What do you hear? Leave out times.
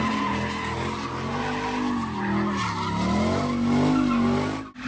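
Muscle sedans doing donuts: engines revving hard and dropping back over and over while the rear tyres screech in a continuous skid.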